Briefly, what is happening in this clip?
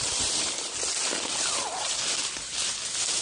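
Dry reeds and dead grass rustling and crackling without pause as they are pushed through and trampled.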